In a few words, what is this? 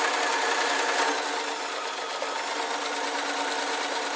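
sewing machine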